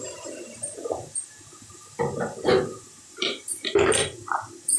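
A few irregular knocks and clattering handling sounds, the loudest about four seconds in and just before the end.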